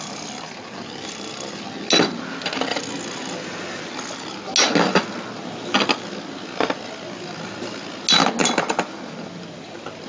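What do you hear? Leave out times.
Two metal Beyblade spinning tops clashing with each other and the stadium wall.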